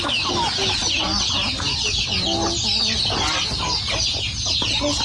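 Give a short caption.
Chickens clucking as they feed.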